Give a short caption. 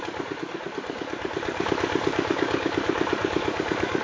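Small engine of a water pump running steadily with a fast, even chugging beat while it pumps water through the outlet pipe into the catfish pond.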